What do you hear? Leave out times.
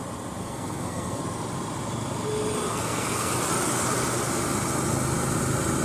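Motorcycle engine running while riding, with wind and road noise.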